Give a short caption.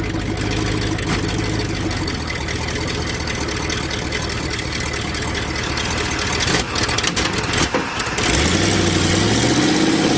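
GMC 400 4x4 truck's engine idling steadily.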